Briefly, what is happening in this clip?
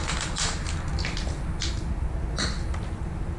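Footsteps crunching and crackling over a floor strewn with dry leaves and broken debris.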